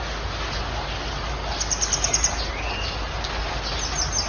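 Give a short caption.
Steady rain hiss with birds calling.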